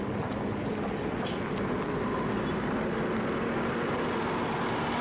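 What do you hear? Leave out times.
Heavy vehicle's engine running steadily under load, gradually growing louder and rising in pitch.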